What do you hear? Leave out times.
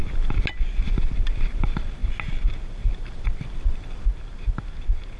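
Mountain bike rolling over a rocky dirt trail: a steady low rumble of the tyres on the dirt.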